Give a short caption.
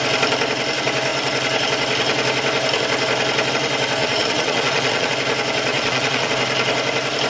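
Optimum D180 x 300 mini lathe running, with a milling cutter in its chuck cutting a metal block held in a milling attachment: a steady motor whine over cutting noise and a low rumble.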